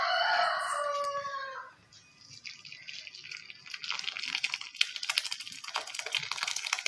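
A rooster crows once, one long call of about two seconds. After a short pause, curdled milk and whey are poured into a cotton cloth over a strainer, with a steady fine splashing and trickling that runs on to the end.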